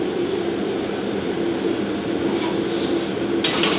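Steady drone of a kitchen ventilation fan, with a short clatter near the end.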